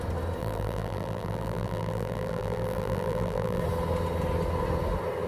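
Kubota DC-105X combine harvester's diesel engine running steadily as the machine crawls slowly on its rubber tracks, a constant deep drone with a steady higher tone held above it.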